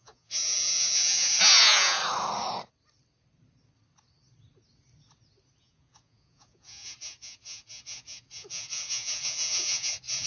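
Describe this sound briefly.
Coucal nestlings hissing and rasping.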